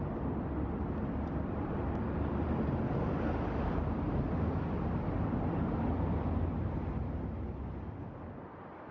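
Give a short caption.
Keikyu Line trains running past a level crossing whose warning signal is active: a continuous rumble of train and rail noise that swells and eases.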